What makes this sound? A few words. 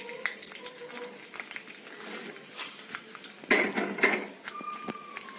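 pots and pans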